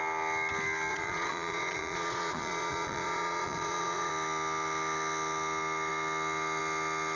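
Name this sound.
hum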